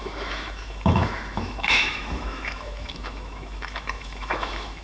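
A person chewing a mouthful of cheese topped with chunky pickle hot sauce, with a few short mouth sounds and a sharp click about one and a half seconds in.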